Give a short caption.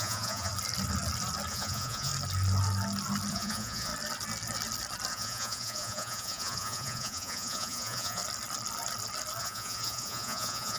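Shrimp cooking in oyster sauce in a pan, the sauce simmering with a steady bubbling sizzle as the dish is almost done.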